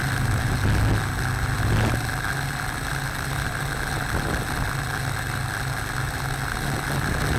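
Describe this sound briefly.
Six motors and propellers of a Tarot Y550 hexacopter in flight, heard from a camera on the airframe: a steady low hum that wavers slightly in pitch, under a rushing hiss of air.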